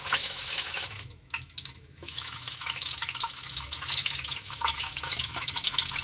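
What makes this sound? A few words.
frying food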